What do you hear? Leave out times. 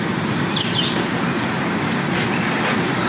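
Outdoor ambience.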